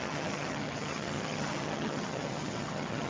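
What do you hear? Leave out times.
Ocean surf breaking and washing up a sandy beach, a steady rushing noise that swells and eases as waves break, with wind on the microphone.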